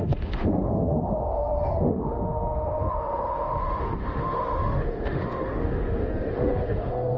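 Steady din of an indoor water park hall: rushing pool water and splashing, with a faint wavering tone that is strongest in the middle.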